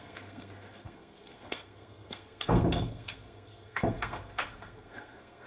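A wooden panel door being shut: a heavy thud about two and a half seconds in, then two lighter knocks over the next two seconds, with small clicks of handling in between.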